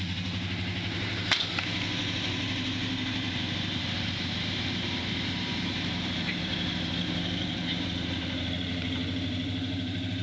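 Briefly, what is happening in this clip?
1986 GMC Sierra pickup's engine idling steadily, its exhaust note coming through Flowtech headers, 2.5-inch pipe and a Flowmaster Super 44 muffler.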